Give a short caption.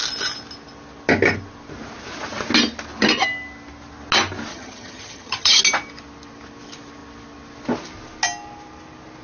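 Metal spoon and cutlery clinking and scraping against a frying pan and dishes in separate sharp clinks.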